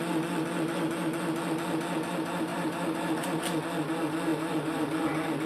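Homemade magnet-and-air-core-coil generator running with its rotor spinning: a steady, even hum with two held low tones, while it lights its LED bulbs and charges a battery.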